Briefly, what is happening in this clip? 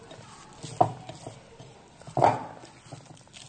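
Oiled pizza dough kneaded by hand in a glass bowl.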